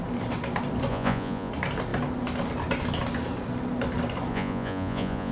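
Typing on a computer keyboard: a run of quick, irregular key clicks as a terminal command is keyed in, over a faint steady hum.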